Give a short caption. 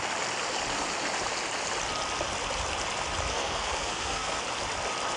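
Inflow water steadily pouring and splashing into a pond at a small inlet: a constant rush of running water.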